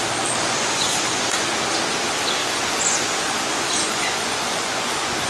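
Outdoor ambience: a steady, even hiss with a few faint, short high chirps now and then, and one sharp click about a second in.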